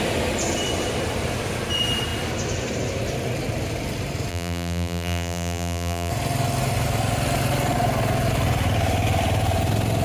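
A motor engine running nearby, with a steady low rumble that grows louder over the last few seconds.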